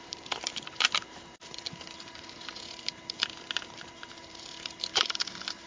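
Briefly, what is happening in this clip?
Plastic case of a handheld oscilloscope being handled and opened with a tool: an irregular string of sharp clicks, cracks and scrapes as the back shell is worked loose.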